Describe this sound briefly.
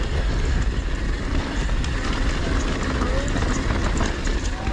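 Mountain bike descending a dirt and gravel downhill trail.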